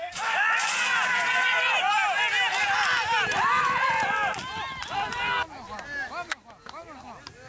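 Spectators at a horse race shouting and cheering the runners on, many voices yelling at once, loudest for the first five or six seconds, then thinner shouts. A single sharp crack about six and a half seconds in.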